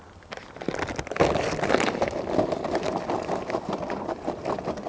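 Charcoal briquettes poured from a bag, clattering onto the coals in the metal side firebox of an offset smoker; the clatter starts about half a second in and runs on as a dense stream of small knocks.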